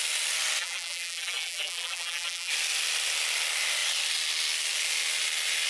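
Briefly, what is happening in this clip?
Electric shearing handpiece running steadily as it cuts the fleece off a cashmere goat: a constant, high, hiss-like buzz with no breaks.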